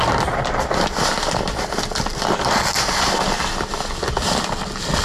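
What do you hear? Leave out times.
Plastic bag of salt crinkling and crackling as it is handled.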